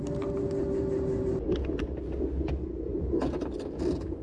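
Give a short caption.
Light helicopter shutting down on the ground.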